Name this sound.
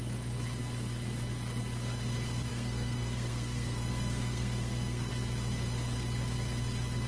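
mains hum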